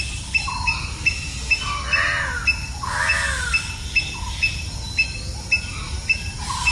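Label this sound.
bird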